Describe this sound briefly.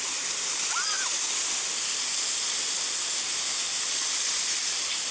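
Rushing river water: a steady, even hiss of churning white water.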